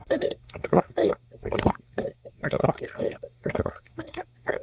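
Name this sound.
water bottle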